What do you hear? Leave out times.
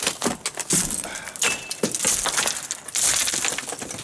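Icicles and chunks of ice being knocked off a roof edge with a long pole: a run of sharp glassy cracks and clinks as the ice breaks and falls.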